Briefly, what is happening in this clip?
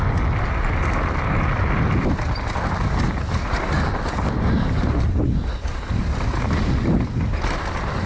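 Wind rushing over an action camera's microphone, with the rumble of a mountain bike riding fast down a dirt trail. The noise swells and dips irregularly.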